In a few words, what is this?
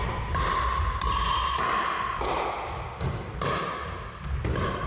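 pickleball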